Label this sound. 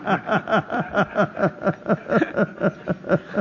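laughter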